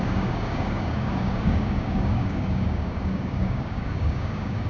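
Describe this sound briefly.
Streetcar running along its track, heard from inside the car.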